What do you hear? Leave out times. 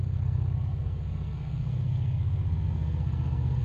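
Diesel locomotive engine sound from HO-scale model trains.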